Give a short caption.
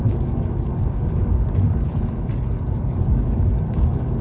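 Modified 1996 Ford Mustang GT's 4.6-litre V8, with cams, shorty headers and a Magnaflow H-pipe exhaust, heard from inside the cabin. It cruises steadily with road noise.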